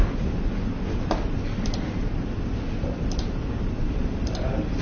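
A handful of short, sharp clicks from operating a laptop, three of them quick double clicks, over faint room tone.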